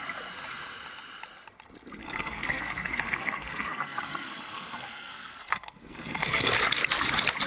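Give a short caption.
Scuba diver breathing through a regulator underwater: a hiss of inhaling.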